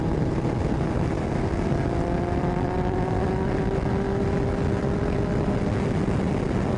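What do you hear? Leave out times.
Kawasaki Ninja ZX-10R's inline-four engine running hard at expressway speed, with heavy wind rush over the helmet microphone.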